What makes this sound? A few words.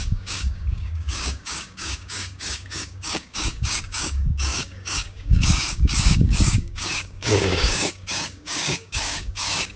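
aerosol spray can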